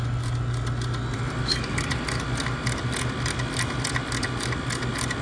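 Refrigeration compressor running with a steady low hum while a ratcheting service-valve wrench clicks rapidly from about one and a half seconds in, cranking the suction service valve to front-seated so the compressor can be tested on whether its valves still pull down.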